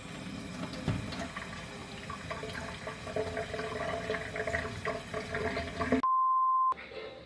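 Kitchen tap running into a sink while ceramic plates and a bowl are rinsed under it, with small clinks of dishware. About five and a half seconds in, this cuts off and a steady high beep sounds alone for about half a second.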